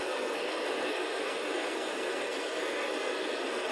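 Steady FM static hiss from a VHF radio receiver's speaker, tuned to the ISS downlink on 145.800 MHz while no voice is coming through. It is the noise of an open FM channel with a weak or absent signal, under very difficult reception conditions.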